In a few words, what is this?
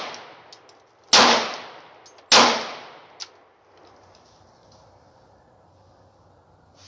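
pistol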